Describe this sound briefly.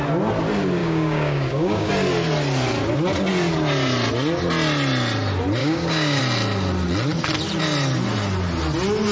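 A car engine revved over and over in quick throttle blips.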